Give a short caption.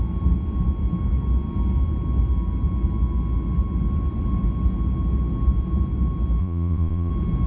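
Jet airliner engines at takeoff power.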